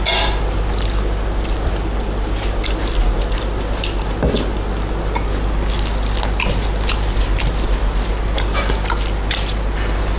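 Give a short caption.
Close-miked eating by hand: rice and dal being mixed with the fingers and chewed, with irregular wet mouth clicks and smacks over a steady low hum.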